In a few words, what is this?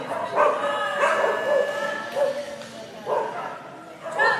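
dog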